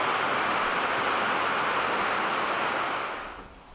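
Steady rush of floodwater running across a saturated barn floor as water wells up out of the ground; it fades out near the end.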